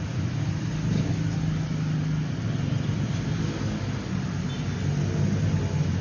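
Steady low engine hum heard from inside a stopped car, with motorcycles and cars passing on the road in front.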